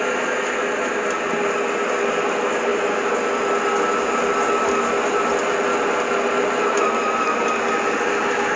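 Silvercrest stand mixer's motor and gearbox running steadily under load as it kneads a stiff bread dough, a constant whine with a few fixed tones.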